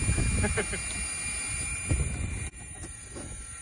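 Wind buffeting the microphone outdoors: a low rumbling noise that drops noticeably quieter about two and a half seconds in.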